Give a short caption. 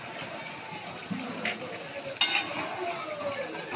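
A metal spoon stirring fish curry in a metal karahi on the stove, over a steady hiss.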